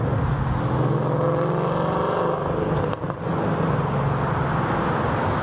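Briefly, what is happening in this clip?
2013 Ford Mustang GT's 5.0 Coyote V8, through long-tube headers, a high-flow catted X-pipe, deleted resonators and a Magnaflow Street Series axle-back, accelerating hard away, the revs climbing and falling with each upshift and fading with distance.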